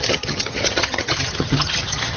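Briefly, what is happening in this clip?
Plastic shrink-wrap crinkling in a dense, continuous run of crackles as it is pulled and crumpled off a cardboard trading-card box.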